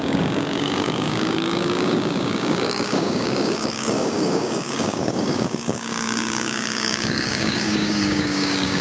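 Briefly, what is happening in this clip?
Kawasaki ZX-10 motorcycle's inline-four engine running at road speed with wind rushing past, its note holding and slowly climbing.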